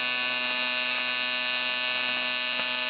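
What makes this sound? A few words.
welding arc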